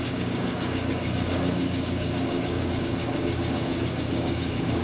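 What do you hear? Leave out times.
A lathe built around 1929–1930, running steadily with a low hum while a tool takes a hand-fed facing cut across a steel workpiece, cleaning off the mill scale.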